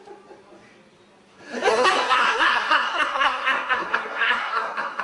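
A person laughing hard in rapid bursts, starting about two seconds in and cutting off abruptly near the end.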